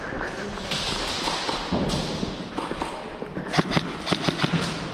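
Airsoft gun firing a quick string of about six sharp shots about four seconds in, over the scuffing and rustle of a player on the move.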